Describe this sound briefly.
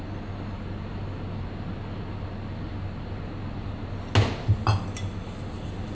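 Coffee poured from a stovetop moka pot into a cup, a steady pour.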